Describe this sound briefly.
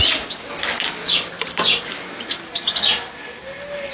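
Aviary goldfinches chirping and twittering in quick, high runs of notes.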